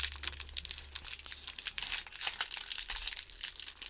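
Plastic foil wrapper of a baseball card pack crinkling as it is handled, a dense run of small irregular crackles over a steady low hum.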